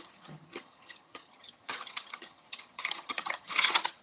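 Crunchy sweet-and-salty coated popcorn being chewed. The crunches are sparse at first and come thick and fast from about two seconds in.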